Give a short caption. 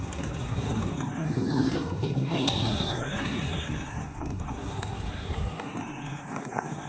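ARRMA Mojave 4S RC desert truck's brushless electric motor whining, its pitch rising and falling again and again with the throttle as the truck slides across loose dirt.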